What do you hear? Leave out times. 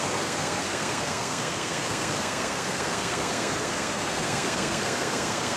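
Small mountain creek cascade, snow- and ice-rimmed, with water rushing over the rocks in a steady, even roar.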